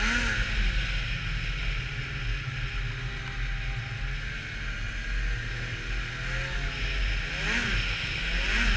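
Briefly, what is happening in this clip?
Polaris SKS 700 snowmobile's two-stroke engine revving as it is ridden.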